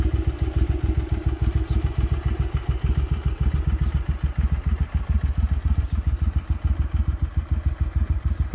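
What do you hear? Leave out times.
2001 Suzuki VZ800 Marauder's V-twin engine idling steadily in neutral.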